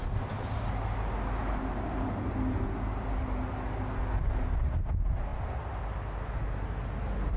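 Vehicle engine running with a heavy low rumble, and a brief high falling whistle about a second in.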